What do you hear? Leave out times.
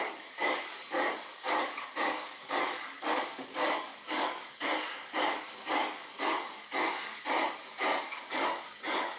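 Sound decoder of a gauge 0 model Class 64 steam tank locomotive, playing through its small on-board speaker.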